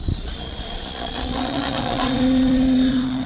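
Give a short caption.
Electric RC airplane (Great Planes Escapade 40) with a Turnigy SK3-4240-740kv brushless motor and 12x10 APC propeller, throttled up for takeoff.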